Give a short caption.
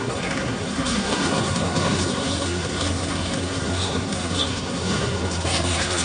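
Diesel engines of hydraulic excavators and dump trucks running steadily, with rocks clattering and clinking now and then as they are loaded.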